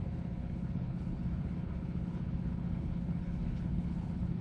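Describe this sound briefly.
Class 156 Super Sprinter diesel multiple unit heard from inside the passenger saloon: its underfloor Cummins diesel engine running under power as the train pulls away, a steady hum.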